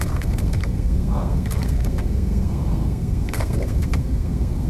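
Steady low rumble with scattered, irregular sharp clicks and ticks as a lure is worked with short rod-tip twitches from a boat.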